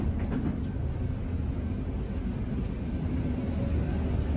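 Steady low rumble of airport and aircraft machinery inside a jet bridge at the gate, with faint knocks from the filmer walking in the first second.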